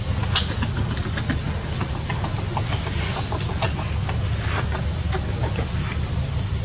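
Short, scattered chirps and clucking calls from animals, the sharpest about half a second in, over a steady low rumble and a steady high hiss.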